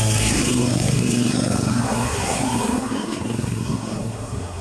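A motorcycle passing close by on the road, its engine loudest at the start and fading away as it goes.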